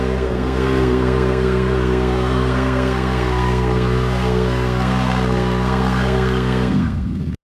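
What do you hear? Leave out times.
ATV engine running hard under load while churning through deep mud.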